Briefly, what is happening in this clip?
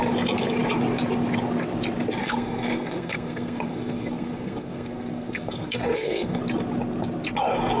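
A person slurping instant ramen noodles in several separate noisy slurps.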